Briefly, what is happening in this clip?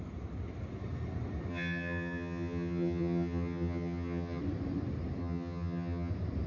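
Tram running through an underground premetro station.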